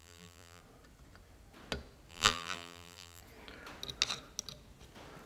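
A few light metallic clicks and ticks: a thin steel tool working a split pin in the castellated nut of a front wheel hub, prising its legs apart. There are two sharp clicks about one and a half seconds in, then a quick run of small ticks around three and a half seconds in.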